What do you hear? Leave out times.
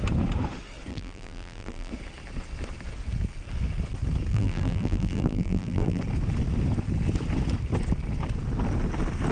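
Mountain bike descending dirt forest singletrack: wind rumbling on the camera microphone over tyres rolling on dirt and leaf litter, with knocks and rattles from the bike over roots and bumps.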